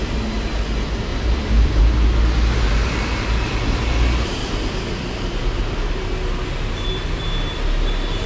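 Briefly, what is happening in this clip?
Hong Kong double-decker electric tram running along its street track, heard from on board.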